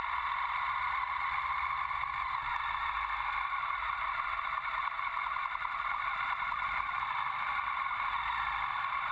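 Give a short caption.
Ducati Sport 1000's air-cooled L-twin engine and road noise as the motorcycle rides along at low speed, an even, steady noise with no sharp changes.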